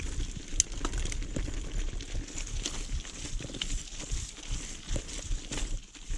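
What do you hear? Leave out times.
Mountain bike rolling downhill over a loose rocky trail: tyres crunching over gravel and stones, the bike rattling and clicking, with a low rumble of wind on the microphone.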